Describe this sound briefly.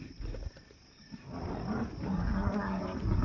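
Male lion growling over a springbok it has just caught.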